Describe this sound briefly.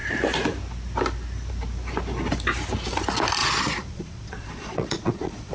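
Scissors snipping packing tape on a cardboard toy box: scattered sharp clicks and snips with short bursts of rustling packaging.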